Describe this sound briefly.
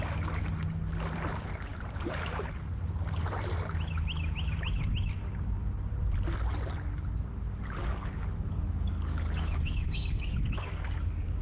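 Water sloshing and splashing around a wader's legs in a shallow creek, in irregular strokes over a steady low rumble.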